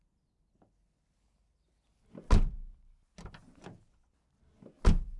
Sound effects > Vehicles
Car Doors Opening and Unlocking
Just opening and closing the doors on a car, as well as locking and unlocking it. Recorded with a 1st Generation DJI Mic and Processed with ocenAudio
door, shut, lock